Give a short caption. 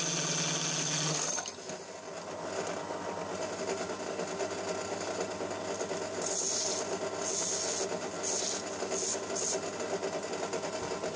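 Drill press running with a 9 mm twist drill boring into a soft, non-hardened ball bearing.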